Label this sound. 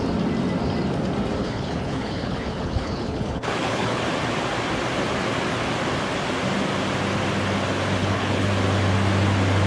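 river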